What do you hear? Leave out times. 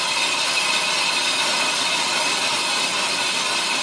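Ammco brake lathe cutting a brake drum: a steady scraping hiss from the cutting bit over the hum of the machine.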